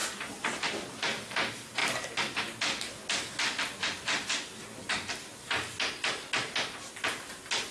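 Chalk writing on a blackboard: a quick, uneven run of sharp taps and short strokes, about three or four a second, as characters are written out.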